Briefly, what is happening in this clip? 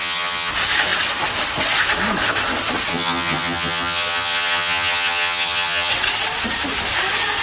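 High-velocity dog dryer blowing air through its hose onto a Labrador's coat to dry it after a bath: a steady, loud rushing hiss.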